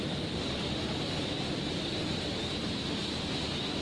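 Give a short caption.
Steady, unchanging machinery noise of a factory floor, a constant roar with a hiss on top, with no pauses or rhythm.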